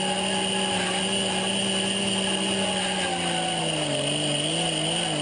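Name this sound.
tractor engine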